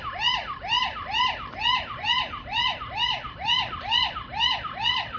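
The eufy Smart Floodlight camera's built-in 100 dB alarm siren sounding, a loud siren whose pitch sweeps up and back down about twice a second.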